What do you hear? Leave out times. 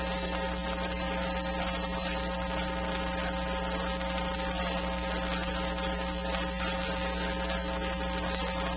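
Steady electrical mains hum and buzz with a constant hiss from a sound system's recording chain, unchanging throughout, with no other sound.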